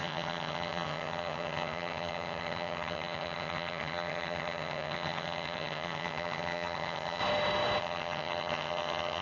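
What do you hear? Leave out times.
Boeing 767 twin turbofan engines (General Electric CF6) spooling up for takeoff.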